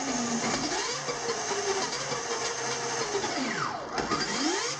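Victory Empulse TT electric motorcycle's motor and drivetrain whining as it spins the rear wheel off the ground on a rear stand. The pitch rises with the throttle, holds, then drops sharply about four seconds in and climbs again.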